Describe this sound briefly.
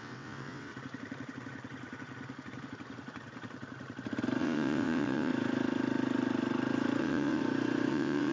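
Kymco quad (ATV) engine running as it is ridden over a dirt track.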